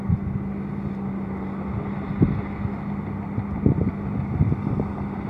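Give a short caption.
Komatsu D65PX crawler bulldozer's diesel engine running steadily under load as it pushes a pile of soil, with a few short louder bumps.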